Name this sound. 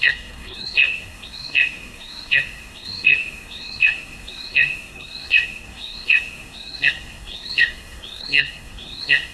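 eagle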